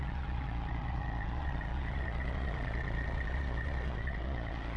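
Straight-piped Detroit Diesel Series 60 inline-six turbodiesel idling steadily with its muffler deleted: a loud, even, low rumble with a thin high whine above it.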